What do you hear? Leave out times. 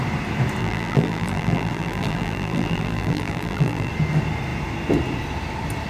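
Class 158 diesel multiple unit pulling away along the line, its rumble slowly fading with distance, with a few irregular low thumps.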